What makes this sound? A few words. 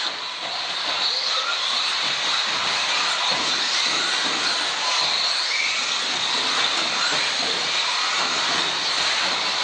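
RC car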